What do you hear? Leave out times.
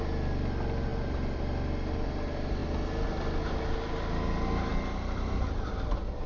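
Suzuki V-Strom motorcycle's V-twin engine running under way.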